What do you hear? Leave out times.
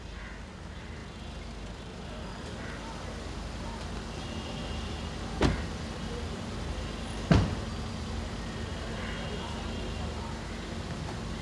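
Street ambience.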